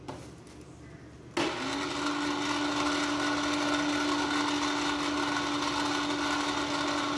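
Toy spin-art and pottery wheel switched on with a sharp click about one and a half seconds in, its small electric motor then whirring at a steady pitch as the turntable spins.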